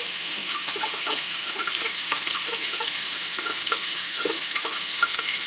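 Thin stream of tap water running steadily into a bathroom sink, with small irregular splashes as a budgerigar bathes and flaps its wings in the shallow water around the drain.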